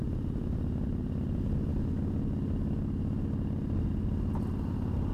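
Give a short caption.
Kawasaki cruiser motorcycle's engine running steadily at road speed, heard from the rider's seat.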